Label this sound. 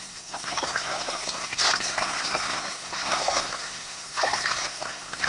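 water splashing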